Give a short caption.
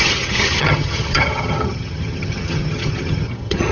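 Disposable plastic gloves crinkling as hands press and shape a ball of fried rice.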